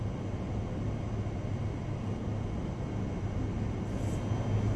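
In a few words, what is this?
safety cabinet fan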